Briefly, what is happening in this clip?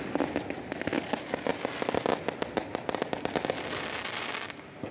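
Fireworks going off.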